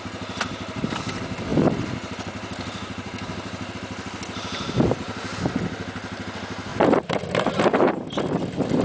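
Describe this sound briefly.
ATV engine idling steadily.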